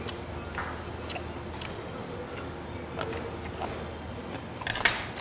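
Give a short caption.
A person eating fish stew: scattered small clicks of chopsticks and a metal spoon against a metal pot, and chewing.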